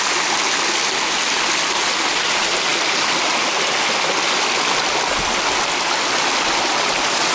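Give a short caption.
Small waterfall cascading down rock ledges into a shallow pool: a steady rush of falling water.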